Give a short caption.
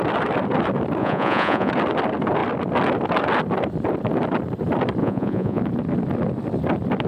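Heavy wind buffeting the microphone of a phone carried on a moving motorcycle, a steady loud rush mixed with the bike's running.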